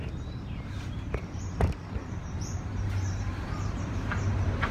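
Birds chirping a few times over a low, steady hum, with a couple of light clicks.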